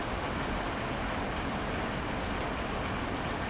Ascolto il tuo cuore, città. I listen to your heart, city. Several chapters **SCROLL DOWN FOR ALL RECORDINGS** - Its one oclock with rain in the time of COVID19 Soundscape
"It's one o'clock with rain in the time of COVID19" Soundscape
Chapter LXXIII of Ascolto il tuo cuore, città. I listen to your heart, city.
Monday May 11th 2020. Fixed position on an internal (East) terrace at San Salvario district Turin, sixty two days after (but eoight day of Phase II) emergency disposition due to the epidemic of COVID19.
Start at 1:14 a.m. end at 1:32 a.m. duration of recording 18’:15”
Piemonte, Italia, 11 May 2020, ~01:00